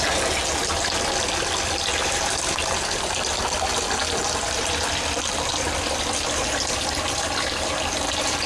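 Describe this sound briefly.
Tiered garden fountain splashing steadily, water falling from its bowls.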